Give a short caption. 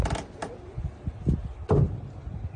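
Several quick clicks and knocks.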